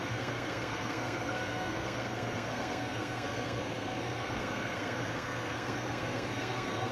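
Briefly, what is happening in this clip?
Siemens Charger locomotive's Cummins QSK95 V16 diesel running with a steady low drone.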